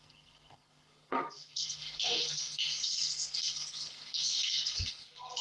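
Hot oil sizzling and crackling in uneven spurts from deep-fried bread cutlets, after a short knock about a second in. A dull thump comes near the end.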